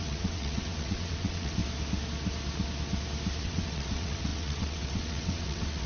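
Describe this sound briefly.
Steady low electrical hum with a fast buzzing pulse and an even hiss, and no programme sound: the noise floor of blank videotape playback.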